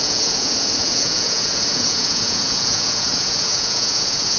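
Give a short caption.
Cicadas singing in a steady, high buzzing chorus.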